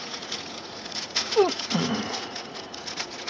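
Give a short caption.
Thin plastic film being peeled off a microwaved frozen-dinner tray, crinkling and crackling.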